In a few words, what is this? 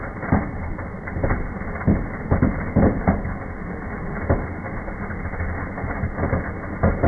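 sparkler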